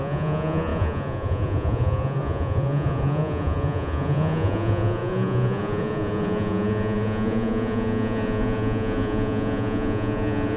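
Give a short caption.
Arctic Cat snowmobile engine under way, heard from the sled itself.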